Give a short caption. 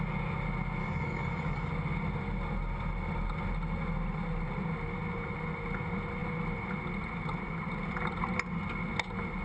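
Off-road vehicle's engine running steadily while driving over sand dunes.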